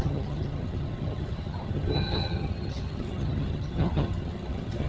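Electric commuter train running, heard from inside the passenger car as it nears a station stop: a steady low rumble with a few sharp wheel clicks. About two seconds in there is a brief high squeal.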